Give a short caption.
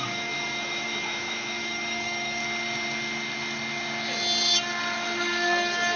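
CNC router spindle running steadily with a small end mill milling into a brass plate, a steady hum with several high tones.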